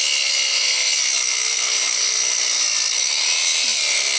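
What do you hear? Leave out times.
DeWalt DCG412B 20V cordless angle grinder's 5-inch grinding wheel cutting through a large steel bolt.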